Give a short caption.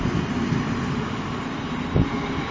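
A Stuttgart S-Bahn electric multiple unit running past along the platform at close range.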